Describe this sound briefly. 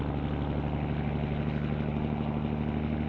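Caterpillar 3406E inline-six diesel in a Peterbilt truck, exhausting through 6-inch stacks and an Aeroturbine 5050XL muffler, running steadily as the truck drives loaded at about 103,000 lb gross. The engine note holds with small shifts in pitch.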